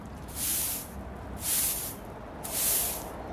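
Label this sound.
broom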